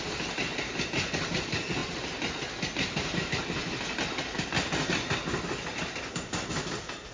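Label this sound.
passenger train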